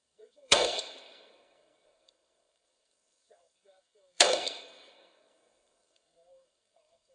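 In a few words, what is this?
pistol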